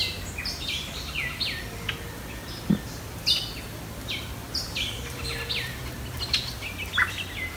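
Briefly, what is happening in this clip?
A chorus of wild birds calling.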